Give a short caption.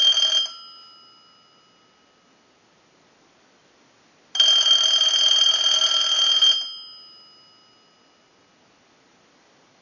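Clear Bell South Trimline telephone ringing in the standard cadence.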